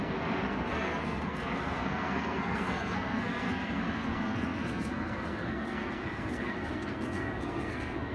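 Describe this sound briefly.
Steady hum of a distant engine, many tones together, slowly fading away, with faint light rustles of strawberry leaves being handled.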